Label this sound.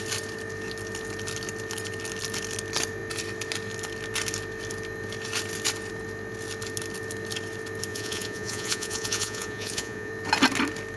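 plastic packet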